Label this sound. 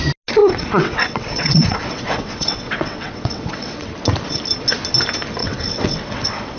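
dog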